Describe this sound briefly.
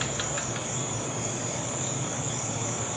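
Steady, high-pitched chirring of night insects such as crickets.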